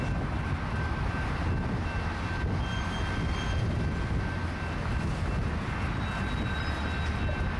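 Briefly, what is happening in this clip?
Freight train's cars (tank cars, covered hoppers, a boxcar) rolling past on yard track: a steady low rumble of steel wheels on rail.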